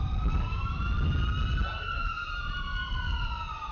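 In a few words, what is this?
siren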